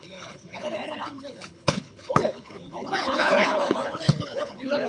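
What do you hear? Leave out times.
Volleyball rally.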